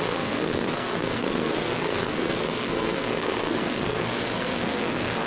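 Black domestic cat purring steadily while being stroked, the purr swelling and easing in slow, even pulses.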